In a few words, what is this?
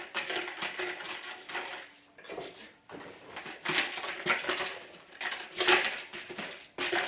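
plastic bottle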